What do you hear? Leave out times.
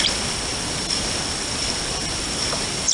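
Eurasian tree sparrows giving short, high chirps.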